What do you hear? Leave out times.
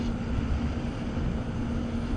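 Jet ski engine running at a steady cruising speed, one constant drone, over the rush of water and wind.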